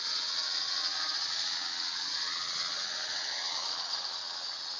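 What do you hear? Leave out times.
Quadcopter's electric motors and propellers whining in a descent under automatic landing. The pitch wavers up and down as the motor speeds are constantly adjusted.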